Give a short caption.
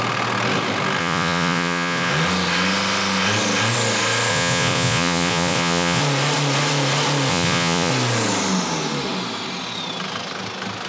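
Tuned Isuzu pickup diesel engine on a mechanical inline injection pump, idling.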